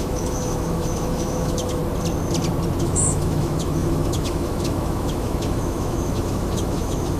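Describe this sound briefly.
Hummingbirds around a nectar feeder: a steady patter of tiny high ticks and chips.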